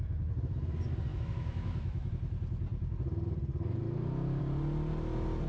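Side-by-side off-road buggy engine running at low revs, then revving up about three seconds in and easing back off near the end.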